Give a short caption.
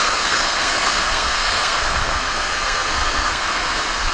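Steady rush of river whitewater, an even continuous hiss with scattered low bumps underneath.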